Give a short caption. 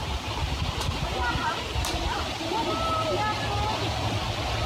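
Distant, indistinct voices, too faint to make out words, over a steady low hum.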